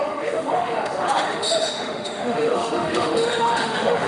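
A basketball being dribbled on a hardwood gym floor, with voices in the hall and a cluster of short high squeaks about one and a half seconds in.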